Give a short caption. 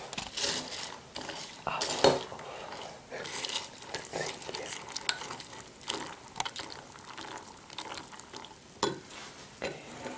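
A spoon stirring cereal in a ceramic bowl.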